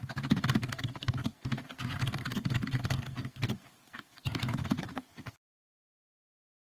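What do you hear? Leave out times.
Fast typing on a computer keyboard, a dense run of key clicks, a brief pause.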